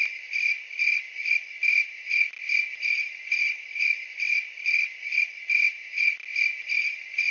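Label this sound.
cricket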